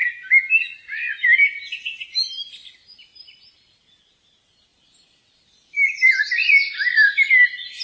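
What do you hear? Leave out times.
Birdsong: a songbird singing in bouts of rapid, jumping chirps and warbles, with short silent pauses between the bouts.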